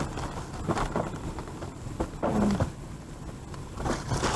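Black plastic trash bags and cardboard snack boxes rustling and crinkling as they are rummaged through, with irregular knocks of handling. A steady rushing hiss comes in near the end.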